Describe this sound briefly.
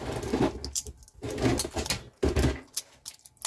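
Car remote key fob and keys being handled.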